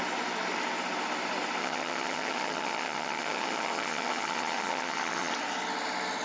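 Massey Ferguson 35 tractor engine running steadily under load as it tows a weight-transfer pulling sled, with voices in the background.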